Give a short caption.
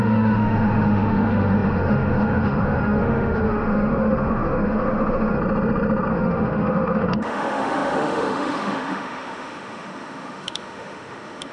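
Yamaha XTZ125's single-cylinder four-stroke engine, through its newly replaced muffler, running steadily while riding, with small rises and dips in pitch.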